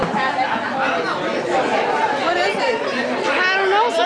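Many people talking at once in excited, overlapping chatter.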